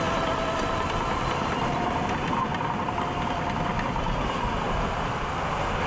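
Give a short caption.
Heavy diesel engines of earthmoving machinery, dump trucks and a bulldozer, running steadily under load, with a few faint wavering whining tones over the engine noise.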